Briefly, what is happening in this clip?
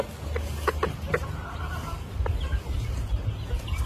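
Japanese bantam chickens clucking.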